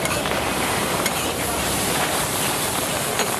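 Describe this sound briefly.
Oysters and bean sprouts sizzling on a flat steel griddle, with a metal spatula scraping and tapping against the plate a few times.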